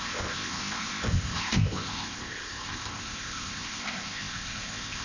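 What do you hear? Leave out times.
Water running into a bathtub, a steady rush throughout.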